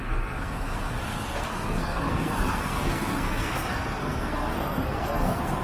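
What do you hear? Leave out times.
Road traffic passing on a busy city street: a steady wash of tyre and engine noise that swells and fades as vehicles go by.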